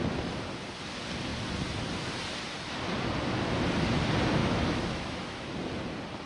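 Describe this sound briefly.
Ocean surf.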